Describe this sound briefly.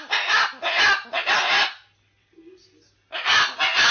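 Umbrella cockatoo calling loudly in rapid series of harsh squawks and voice-like babbling.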